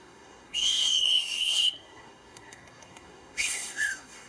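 Whistling: one loud, clear whistle held for just over a second, then about two seconds later a short two-note whistle with the second note lower.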